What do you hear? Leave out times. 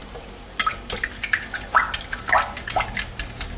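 Balloon whisk beating thin liquid batter in a glass bowl.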